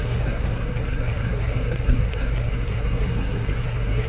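Cummins diesel engine of a GAZ Valdai truck idling with a steady, evenly pulsing low rumble, heard from inside the cab. A single short knock about two seconds in.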